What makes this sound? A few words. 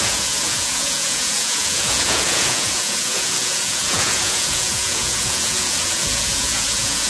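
frying pork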